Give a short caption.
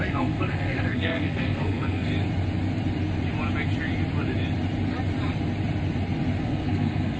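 Farm machine's engine running steadily, a constant low drone heard from inside the closed cab, with faint voices over it now and then.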